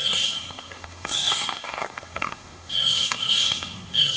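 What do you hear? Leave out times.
Birds calling in repeated bouts of high, quick chirping notes, with short pauses between bouts.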